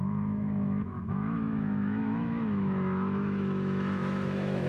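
Spec trophy truck's engine running hard as the truck drives past at speed, its pitch dipping briefly a couple of times about a second in, then holding steady as it comes closer.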